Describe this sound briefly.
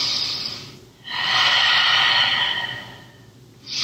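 A woman breathing slowly and audibly through a held yoga pose.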